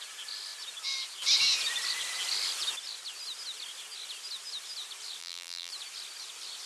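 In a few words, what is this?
pheasant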